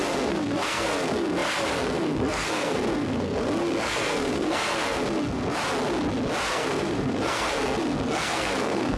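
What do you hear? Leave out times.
Ducati Streetfighter V4S's 1103 cc V4 engine revved on its stand in quick throttle blips, each a sharp rise and fall in pitch.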